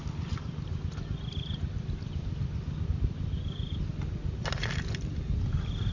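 Crackling clicks of crab shells being stirred by hand in a metal pot, about four and a half seconds in and again near the end, over a steady low rumble of wind on the microphone. A short high chirp repeats about every two seconds.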